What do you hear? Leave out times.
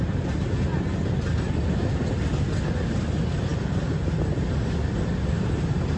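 Coromandel Superfast Express running out of a station, heard from an open coach doorway: a loud, steady rumble of the moving train.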